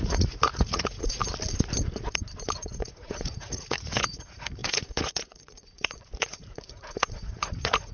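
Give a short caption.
Chest-mounted action camera on a running dog: rapid, irregular thumps of its paws and jolts of the camera mount, with dry grass brushing past and the dog panting close to the microphone.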